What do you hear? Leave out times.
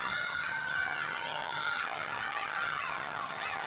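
Stadium crowd shouting and cheering, many voices overlapping, in reaction to a heavy tackle.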